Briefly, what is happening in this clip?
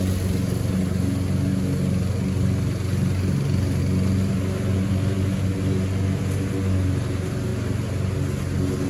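Walk-behind gas lawn mower engine running steadily under load while mowing.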